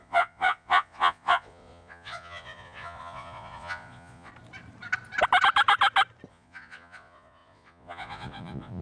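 Wild turkeys calling: a quick run of about eight loud yelps early on, then gobbling several times. The loudest gobble comes about five seconds in and a fainter one near the end.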